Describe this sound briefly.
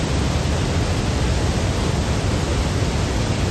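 Wide waterfall in full flow: a loud, steady rush of falling water, shifting slightly in tone several times.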